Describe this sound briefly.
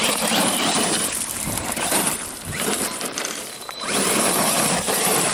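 Brushless HSP Wolverine 4x4 RC monster truck driven hard on loose gravel: the electric drivetrain and tyres churning gravel in two or three surges of throttle.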